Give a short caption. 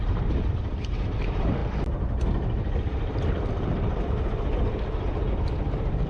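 Fishing boat's engine running steadily with a low rumble, with a few light clicks and knocks of tackle handled on deck.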